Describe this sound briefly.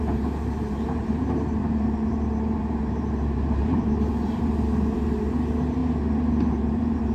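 JCB 205 NXT tracked excavator's diesel engine running steadily as the arm digs soil.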